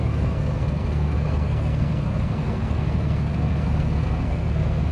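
Engine of a lifted John Deere garden tractor running steadily as it drives slowly past, a low, even engine drone.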